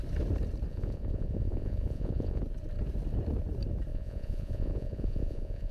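Dog sled moving over snow: a steady, dull rumble of wind buffeting the microphone together with the sled's travel over the snow.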